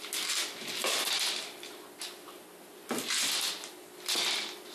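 Kong Wobbler, a hard plastic kibble-dispensing toy, being nosed and knocked about on the floor by a puppy, kibble rattling inside it in four short clattering bursts; the loudest comes about a second in.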